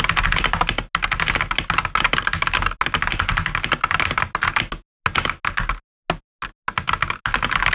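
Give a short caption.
Continuous typing on a stock Redragon K668 full-size mechanical keyboard with unlubed Outemu-style red linear switches and thin shine-through plastic keycaps: a dense run of key clacks with a few brief pauses.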